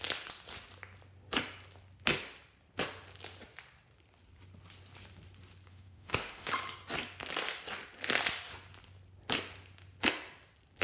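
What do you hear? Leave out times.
Hands squeezing and kneading a large mass of thick slime studded with small foam beads.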